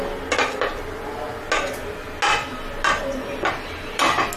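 Spatula clicking and scraping against a ceramic plate as it spreads a sticky papaya barfi mixture. There are about eight light, irregular clicks, some with a brief ring.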